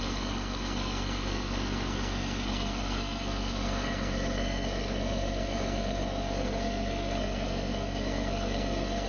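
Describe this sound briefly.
Multi-cylinder diesel engine of a piece of heavy equipment idling steadily. It smokes badly, which the owner puts down to a faulty injector.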